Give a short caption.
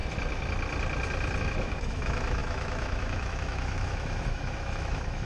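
New Holland TN70DA tractor's diesel engine running, heard from inside the cab while driving.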